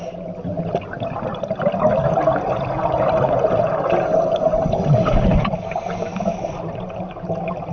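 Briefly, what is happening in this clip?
Scuba diver's regulator breathing, heard underwater.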